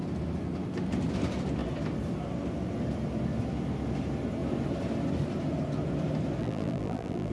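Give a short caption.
Volvo B9TL Enviro400 double-decker bus on the move, heard from inside the lower deck: a steady drone of engine and driveline with road noise.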